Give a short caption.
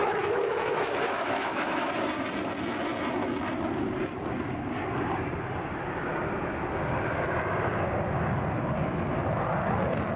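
Jet engine of an F-16D Fighting Falcon fighter flying a display pass overhead: a loud, steady rushing noise that shifts slowly in pitch as the jet moves.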